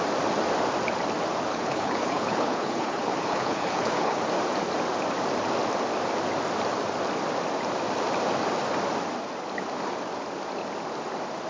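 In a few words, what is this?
stream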